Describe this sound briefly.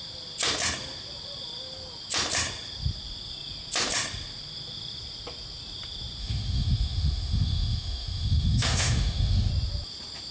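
Hammer striking wood overhead.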